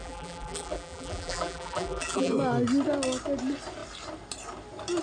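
Metal spatula stirring and scraping a tomato sabzi in a metal kadhai, with repeated clicks against the pan over the steady sizzle of frying.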